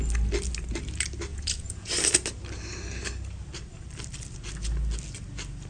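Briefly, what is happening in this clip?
A person chewing food close to the microphone, with sharp crunches scattered irregularly through. A steady low hum runs underneath.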